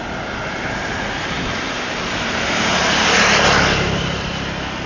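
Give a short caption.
Airbus A380's four jet engines heard from a distance on approach.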